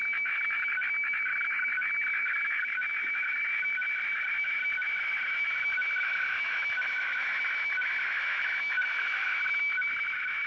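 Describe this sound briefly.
Shortwave radiofax signal from Kyodo News, heard through the Sony CRF-V21 receiver's speaker. It is a steady pair of tones, one lower and one higher, with a rasping warble between them under static hiss: the sound of a fax picture line by line as the receiver decodes and prints it.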